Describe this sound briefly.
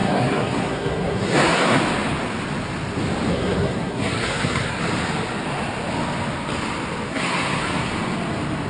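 Ice hockey game sounds echoing in an indoor rink.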